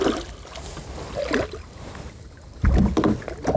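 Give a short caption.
Irregular clicks, knocks and water splashes at a plastic kayak while a hooked palometa is handled beside the boat.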